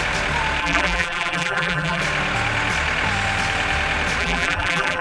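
Tractor engine running steadily under load as the tractor drives along.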